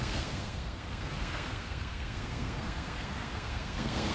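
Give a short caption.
Small sea waves breaking and washing up a beach.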